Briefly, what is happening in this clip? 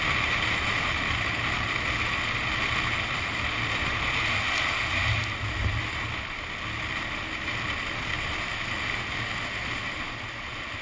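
Wind rushing and buffeting over a microphone mounted outside a Nissan 370Z, with tyres hissing through standing water on a wet track.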